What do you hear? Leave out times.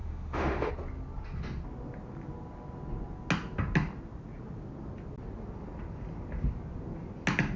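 Sharp clanks and knocks of metal tools and parts being handled and set down.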